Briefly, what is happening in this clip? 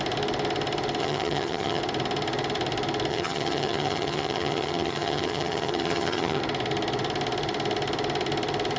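Film projector running steadily, its mechanism giving an even whirr with a fast clatter and a constant hum.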